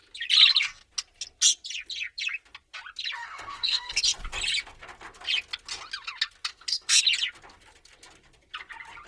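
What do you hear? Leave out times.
Budgerigar chatter.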